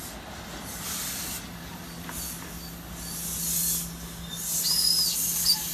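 NJ Transit multilevel passenger coaches rolling past at close range, with a steady low hum and rolling noise. A brief high squeal comes near the end.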